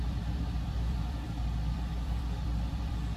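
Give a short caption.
Steady low machine hum with no change in level.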